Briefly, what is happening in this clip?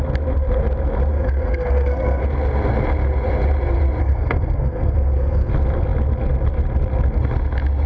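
Wind rumbling steadily on an action camera's microphone during a bicycle ride, with a steady mid-pitched hum and scattered small clicks and rattles.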